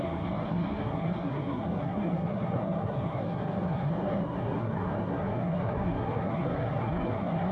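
Distant jet engine noise from an Airbus A330-200 rolling out after landing: a steady rush with a faint steady whine.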